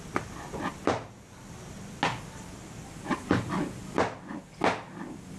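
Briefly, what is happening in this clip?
Broad-bladed kitchen knife chopping red onion and tomato on a plastic cutting board: irregular sharp knocks of the blade hitting the board.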